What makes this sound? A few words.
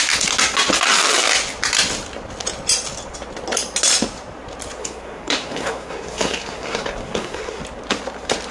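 packing tape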